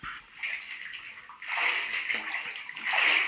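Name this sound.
water splashing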